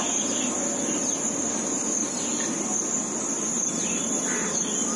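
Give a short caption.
Steady high-pitched insect trill.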